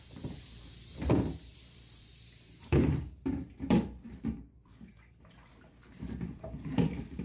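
Kitchen tap running into a plastic basin of water while fish and shrimp are rinsed by hand, with splashes and knocks against the basin. The running water stops about three seconds in, and the later sounds are hands sloshing the fish in the water with a few more splashes.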